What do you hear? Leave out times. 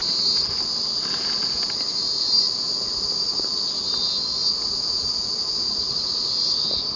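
Steady, high-pitched drone of insects chirring.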